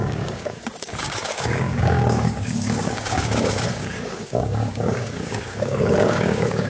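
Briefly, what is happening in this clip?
Lions growling at one another as they feed together on a zebra kill.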